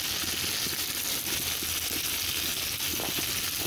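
Pork belly and kimchi frying in pork fat on a hot grill pan, a steady sizzle with scattered small crackles. The heat is turned up too high and the meat is starting to burn.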